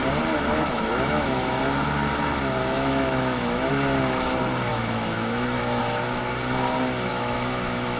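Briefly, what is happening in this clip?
Stand-up jet ski engine running at speed.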